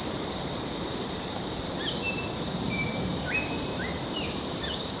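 Steady high-pitched insect chorus, with a bird calling in a string of short whistled notes in the second half.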